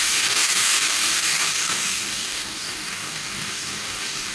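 Chopped onion and masala paste sizzling in hot oil in a kadai, stirred with a metal spatula. The sizzle is loudest for the first two and a half seconds, then settles lower.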